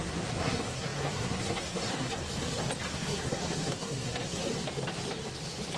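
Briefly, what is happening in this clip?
Passenger coaches rolling past behind the Leviathan, a replica 4-4-0 steam locomotive, with a steady rumble and clickety-clack on the rails.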